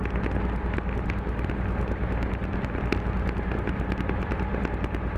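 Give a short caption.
Class 731 diesel locomotive's engine running steadily, heard from inside the cab while it pushes a heavy freight train as a banker, with many short sharp clicks and crackles over the drone.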